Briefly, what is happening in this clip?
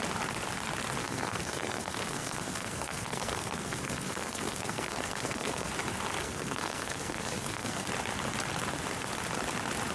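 Steady rain pattering, an even hiss of many small drop ticks that does not change.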